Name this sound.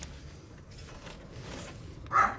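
dog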